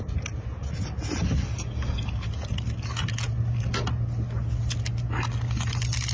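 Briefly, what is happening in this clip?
Chewing and mouth sounds with scattered clicks and cracks as a cooked brown crab's shell is picked and pulled apart by hand, over a steady low hum.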